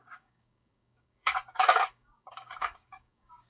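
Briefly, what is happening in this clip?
Scattered clicks, taps and clinks of small objects being picked up and put down by hand.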